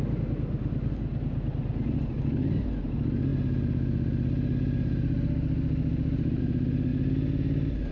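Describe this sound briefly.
Triumph Scrambler 900's parallel-twin engine running steadily under way.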